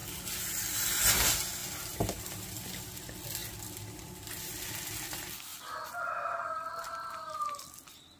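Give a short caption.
Thick batter sizzling as it is turned over with a spatula in a nonstick frying pan.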